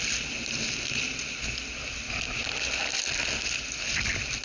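Hurricane-force wind and driving rain: a steady rushing noise with the low rumble of wind buffeting the microphone and scattered sharp ticks, growing gustier about three seconds in.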